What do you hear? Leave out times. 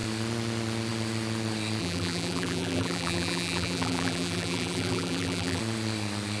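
Multirotor drone's motors and propellers humming steadily, heard from the drone's own camera.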